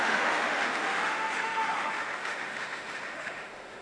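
Convention hall crowd applauding, fairly faint, dying away to near silence toward the end.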